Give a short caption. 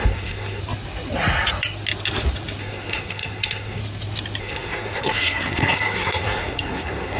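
Antifreeze dripping and trickling from a VW New Beetle's engine block as the water pump is pried out with a screwdriver, with scattered metal clicks and knocks from the prying.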